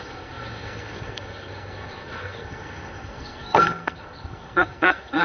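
Thrown knife striking a wooden target with a single sharp thunk about three and a half seconds in, the steel blade ringing briefly after the hit.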